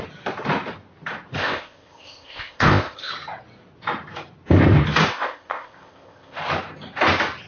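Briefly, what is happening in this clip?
A wooden room door being swung and pulled shut, amid irregular knocks, clunks and footsteps on old wooden floorboards.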